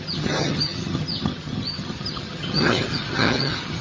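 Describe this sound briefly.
Outdoor rural ambience.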